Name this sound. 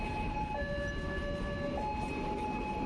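crossing alarm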